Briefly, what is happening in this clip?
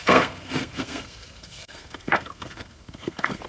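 Scrap hardwood sticks being set down and shuffled on a plywood board, making irregular wooden clacks and knocks with some sliding.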